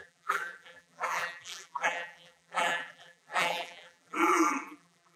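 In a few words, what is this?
breathing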